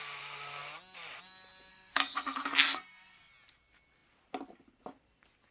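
Small handheld rotary tool (KENOH Router Master 2) running with a steady whine, its bit cleaning the rusty metal burner ring of a Coleman 508A gasoline stove; the pitch dips under load about a second in. A short, louder burst of grinding comes near the middle, followed by a couple of light clicks.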